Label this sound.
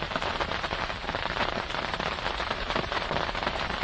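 rain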